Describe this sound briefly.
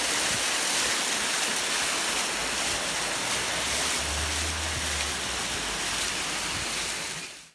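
Steady rushing and splashing of a thick jet of water from a hose pouring into water pooled behind free-standing plastic flood barriers.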